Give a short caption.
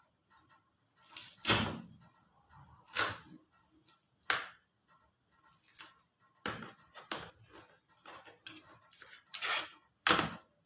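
Kitchen knife cutting through spring onion stalks onto a plastic cutting board: about ten separate, irregularly spaced cuts and taps.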